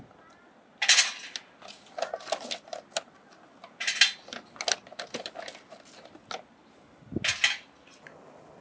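Charcoal briquettes being lifted from a bag and placed into a metal chimney starter with tongs: a scattered run of light clinks and knocks, with three louder rustling bursts as the hand goes into the bag.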